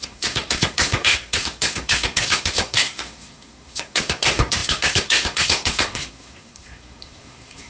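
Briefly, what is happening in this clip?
A deck of oracle cards being shuffled by hand: two spells of rapid clicking.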